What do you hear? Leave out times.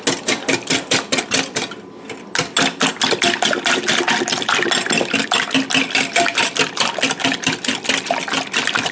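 Wire whisk beating a liquid egg-and-milk mixture in a glass bowl.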